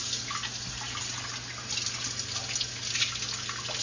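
Water running from a tap into a sink, with small knocks, drips and splashes of something being handled under the stream, over a steady low hum.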